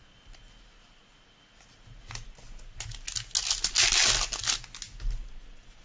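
Hockey trading cards handled by hand, sliding and clicking against one another, with a loud papery crinkling and tearing sound from about three to five seconds in.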